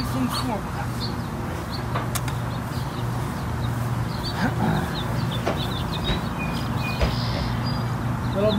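Small birds chirping on and off in the background, with faint voices at a distance now and then.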